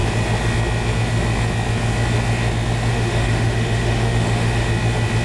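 Rooftop air-conditioning unit running: a steady mechanical drone of fan and compressor, with a strong low hum and a thin high whine.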